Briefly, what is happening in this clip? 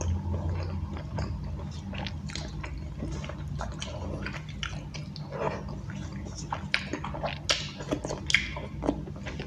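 Close-up mouth sounds of a man chewing hand-fed rice and egg masala curry, with frequent short wet smacks and clicks. Fingers gather the last of the rice from a steel plate.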